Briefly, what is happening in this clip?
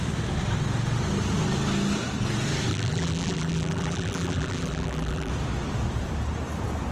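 Road traffic: a motor vehicle passing close by.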